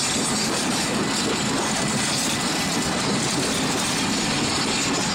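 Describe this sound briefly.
Container flat wagons of a long freight train rolling past close by: a steady, loud clatter of steel wheels on the rails.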